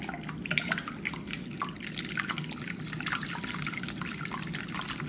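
Wire whisk beating raw eggs in a glass bowl: wet sloshing with a continuous irregular run of light clicks as the metal wires strike the glass.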